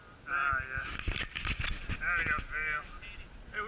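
Sled dogs yelping and whining in high, wavering cries, with a few sharp knocks about a second in as the camera is moved.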